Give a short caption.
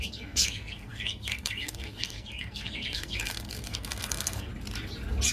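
Plastic and foil candy wrappers crinkling and rustling as chocolate bars are handled and unwrapped, in irregular crackles with a few sharper tearing snaps.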